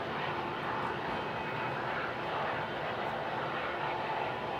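Steady, even roar of a heavy vehicle, with a faint hum running through it.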